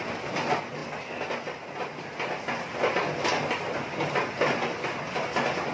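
Soda and oyster-sauce braise bubbling and sizzling in a frying pan around a whole chicken as the sauce reduces, with irregular clicks and scrapes of metal tongs and a spatula against the pan as the chicken is turned.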